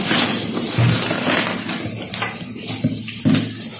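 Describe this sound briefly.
Paper sheets rustling and a cardboard tube being shifted on a tabletop, with a few light knocks.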